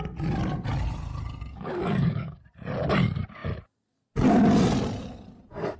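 Tiger roaring and growling in a string of rough calls. A sudden silence about four seconds in is followed by one long, loud roar.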